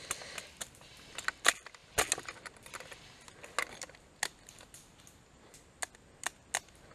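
Scattered single sharp cracks of airsoft gunfire during a woodland game, about a dozen at irregular intervals, the loudest two a little under two seconds in.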